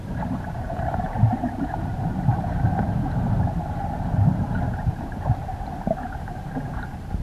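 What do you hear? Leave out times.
Muffled underwater water noise picked up by a camera in a waterproof housing while snorkelling: a low rumble and slosh that swells and fades.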